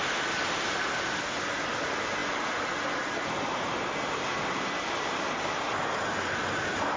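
Steady, even rushing hiss of steel-fabrication shop noise, with a faint high tone coming and going.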